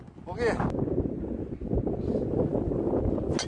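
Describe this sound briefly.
Wind on the microphone and indistinct voices.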